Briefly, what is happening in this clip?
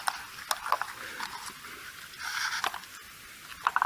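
Footsteps on loose stones: irregular crunches and clicks.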